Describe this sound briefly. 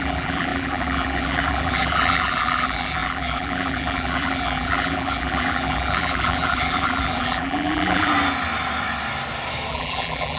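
Electric angle grinder grinding the steel teeth of a helical gear pinion shaft, a steady metal-on-abrasive grinding noise over the whine of the grinder's motor. The disc is dressing down weld build-up laid on to rebuild broken gear teeth.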